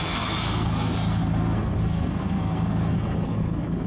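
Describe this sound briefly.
Engine of a canal barge (péniche) running steadily at low speed as the boat moves slowly into a lock.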